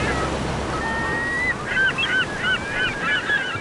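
Birds calling over a steady hiss of surf: one drawn-out call about a second in, then a quick run of short calls through the second half.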